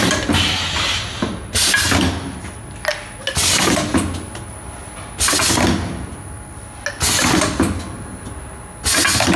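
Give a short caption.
Semi-automatic tube filling and sealing machine running its cycle.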